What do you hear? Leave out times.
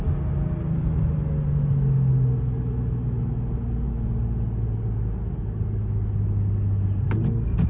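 2017 Nissan 370Z's 3.7-litre V6 with test pipes and an Invidia Gemini cat-back exhaust, heard from inside the cabin.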